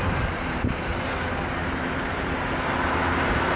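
Steady low hum of a slow-moving car's engine in the distance, with wind rumbling on the microphone and one brief thump about a second in.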